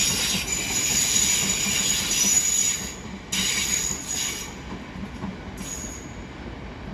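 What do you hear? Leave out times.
Class 350 electric multiple unit pulling out slowly, its wheels squealing in several high tones over a steady rumble.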